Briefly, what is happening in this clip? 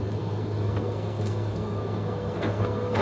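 Excavator's diesel engine running steadily under work.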